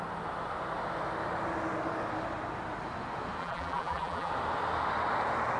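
Airbus A340-600's four Rolls-Royce Trent 500 turbofans running at low taxi thrust as the airliner turns onto the runway: a steady jet rush that grows gradually louder toward the end.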